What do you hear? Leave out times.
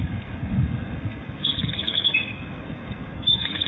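Bald eagles calling off-camera.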